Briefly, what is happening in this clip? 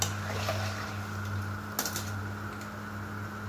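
A metal skimmer clinks now and then against the frying pan and the wire basket as fried potato chips are lifted out, over a steady low hum.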